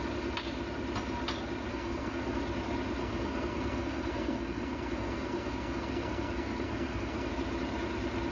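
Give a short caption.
Diesel engine of heavy earthmoving machinery running steadily.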